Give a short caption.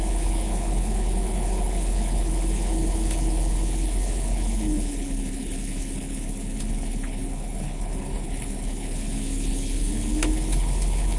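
Fishing boat's engine and line hauler running steadily while a longline is hauled in, with wavering tones that rise and fall.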